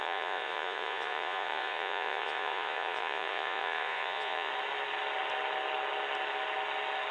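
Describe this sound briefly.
Engine and pusher propeller of an Evolution Revo ultralight trike running steadily in cruise flight, a constant multi-tone drone.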